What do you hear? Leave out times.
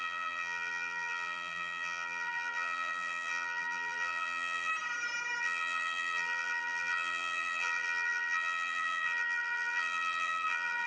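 German ambulance two-tone siren (Martinshorn) alternating steadily between two pitches as the vehicle drives past.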